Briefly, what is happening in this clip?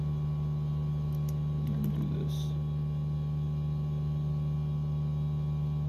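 DIY mini-split heat pump (water-heater conversion) running with a steady hum.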